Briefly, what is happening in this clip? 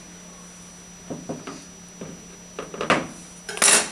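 Light metallic clinks and taps of a gilder's knife.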